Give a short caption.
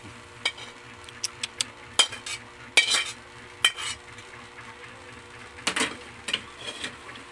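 Stir-fried vegetables sizzling in a stainless steel pan while a utensil stirs, scrapes and knocks against the pan.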